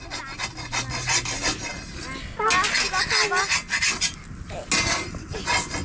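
Rapid, repeated scraping strokes, with a brief pitched sound about two and a half seconds in.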